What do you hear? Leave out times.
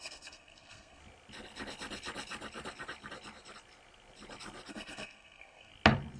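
Graphite pencil shading on paper.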